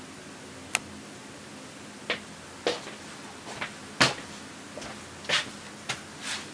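A person moving about a small room: about eight light, scattered knocks and clicks, the loudest a little past the middle, over a steady low hum of room tone.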